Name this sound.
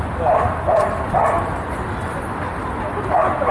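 dog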